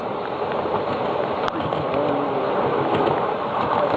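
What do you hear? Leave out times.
7.5-inch gauge ride-on miniature train rolling along its track: a steady rumble of steel wheels on rail, with many small scattered clicks from the wheels and rail joints.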